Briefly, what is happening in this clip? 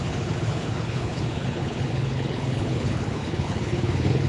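Street traffic noise: motorbike engines running by, with a steady low hum.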